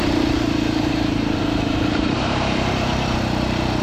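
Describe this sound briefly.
Single-cylinder four-stroke dirt bike engine running steadily while being ridden. Its pitch rises and falls a little several times as the throttle is worked.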